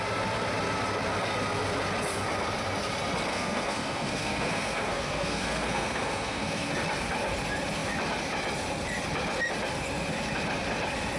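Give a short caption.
A long freight train of hopper wagons rolling steadily past at speed, a continuous wheel-on-rail rumble with faint intermittent high wheel squeal.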